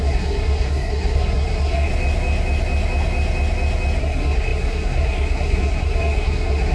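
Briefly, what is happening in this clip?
WDP4B diesel-electric locomotive's 16-cylinder two-stroke EMD engine running with a heavy, even throb.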